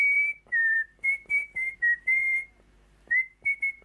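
A man whistling through pursed lips: a string of short notes hovering around one high pitch with small slides up and down, breaking off for a moment about halfway through before a few more notes.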